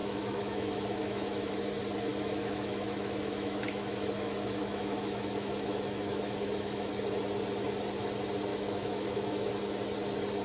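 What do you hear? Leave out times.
Steady hum of a kitchen fan, with bacon frying in a pan on turned-up heat underneath it.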